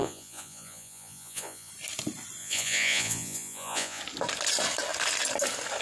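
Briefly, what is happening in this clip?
Roasted dry red chillies, peanuts and whole spices being scraped out of a clay pot into a steel bowl: scraping and rattling with sharp clinks.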